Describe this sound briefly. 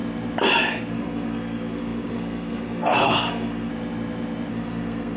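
Short, loud, breathy throat sounds from a man drinking from a soda can.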